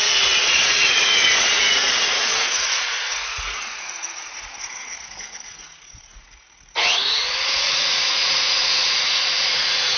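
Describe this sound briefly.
Angle grinder with a thin cut-off wheel cutting steel, its motor pitch dipping and recovering as the wheel bites into the metal.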